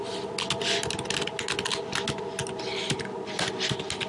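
Typing on a computer keyboard: a quick, irregular run of key clicks, with one louder keystroke near the end.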